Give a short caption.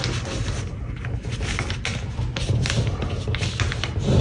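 A sheet of paper being folded by hand into a paper airplane on a tabletop: rustling and crinkling as it is turned and creased, with short scrapes of fingers running along the folds.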